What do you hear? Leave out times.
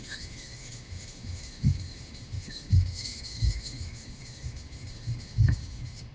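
Kanna (Japanese plane) blade rubbed back and forth on a wet Japanese natural whetstone, a Tajima stone: a steady rasping scrape of steel on stone, stroke after stroke, with two brief pauses and a few soft low knocks.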